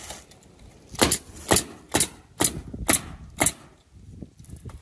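Pneumatic roofing nailer firing six nails in quick succession into asphalt shingles, about two shots a second.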